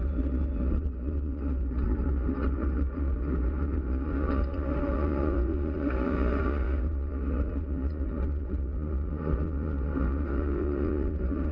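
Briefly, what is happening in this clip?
Mitsubishi Lancer Evolution X race car's turbocharged four-cylinder engine heard from inside the cockpit at racing speed, its pitch climbing and dropping back again and again as it accelerates and lifts around the track, over a heavy low rumble.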